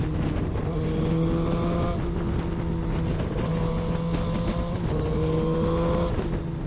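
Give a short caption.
Suzuki GSX-R750's inline-four engine running under way, its note climbing and dropping back several times as the throttle is worked through the bends, over steady wind rush.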